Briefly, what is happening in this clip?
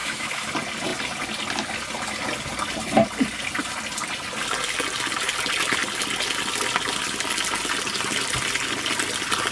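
Steady running and splashing water.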